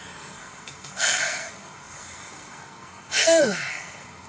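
A woman breathing hard after dancing: a sharp breath about a second in, then a breathy sigh whose voice falls in pitch.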